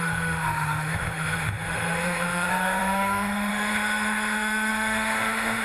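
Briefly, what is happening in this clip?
Rotax Max two-stroke kart engine at full racing revs, heard onboard, its pitch dropping each time the driver backs off for a corner and climbing again along the straights.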